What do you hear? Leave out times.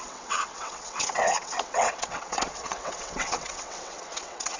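A dog vocalising in noises that slide up and down in pitch.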